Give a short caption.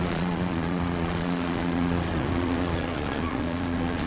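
A passenger boat's engines running steadily underway, a low droning hum under the loud hiss of wind and rushing water from the wake.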